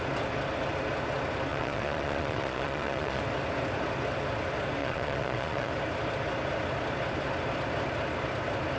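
Tractor-trailer's diesel engine running steadily, heard from inside the cab, while its air compressor builds brake air pressure from 85 to 100 psi.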